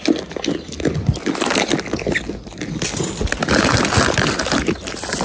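Goats crunching and chewing whole peanuts in the shell, close up: an irregular run of crisp cracks and chewing, busiest about four seconds in.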